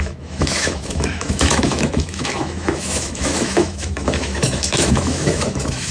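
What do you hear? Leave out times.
A cardboard parcel being unpacked by hand: irregular clicks, taps and rustling as the box is opened and the plastic-bagged contents are handled and crinkle.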